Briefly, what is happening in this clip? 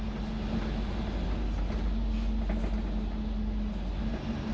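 Dennis Dart SLF single-deck bus heard from inside the saloon while under way: the diesel engine runs steadily.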